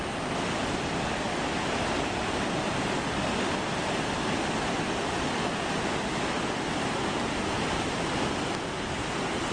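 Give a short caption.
Water pouring through the open gates of a river dam's spillway, a steady rush of falling, churning water.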